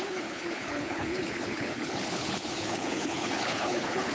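Engine of a watercraft running out on the water, its pitch rising and falling a little, over steady surf and wind noise.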